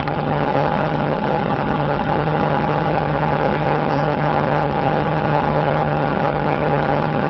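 Amtrak passenger train running at speed, heard from inside the passenger car: a steady, loud rumble and noise of the wheels on the track, with one constant tone held above it.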